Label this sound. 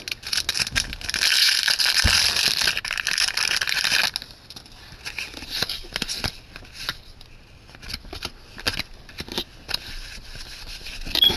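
booster pack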